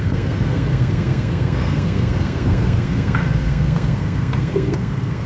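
A steady low mechanical rumble, with a few light clicks in the second half.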